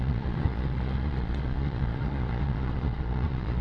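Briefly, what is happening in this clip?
Steady engine and road rumble inside a moving car's cabin.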